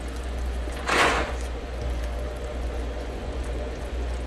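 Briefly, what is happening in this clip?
Silicone spatula stirring thick waffle batter in a plastic mixing bowl: soft wet squishing.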